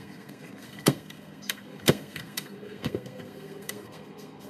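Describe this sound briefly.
Small metal and plastic parts of a portable gas stove clicking and tapping as the burner, igniter lead and control-knob housing are fitted back together.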